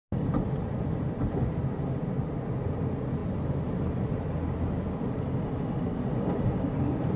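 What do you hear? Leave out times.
Car driving in freeway traffic: a steady low rumble of engine and road noise.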